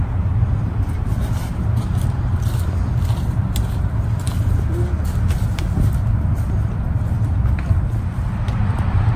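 A steady low outdoor rumble, with faint scattered crackles of footsteps on dry leaves and pine straw.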